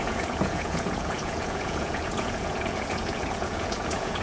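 Pumpkin curry simmering in a metal wok, a steady faint bubbling with a few small ticks.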